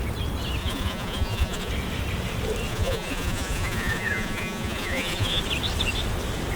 seems the crows became a bit nervous about the recordist's presence.
(SD702, Audio Technica BP4025)
Storkau, Germany, 19 May